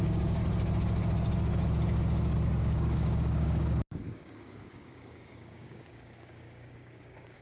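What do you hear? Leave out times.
Ford F-250 pickup's engine running as the truck moves off and drives along. It comes in short stretches that cut off abruptly.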